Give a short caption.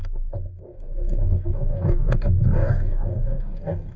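Underwater: faint crackling and clicking.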